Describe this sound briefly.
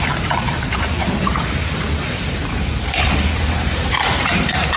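Giant panda biting and chewing a carrot.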